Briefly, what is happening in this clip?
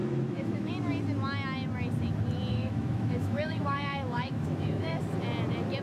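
Race car engines running at a dirt track, a steady loud low rumble under a woman's voice.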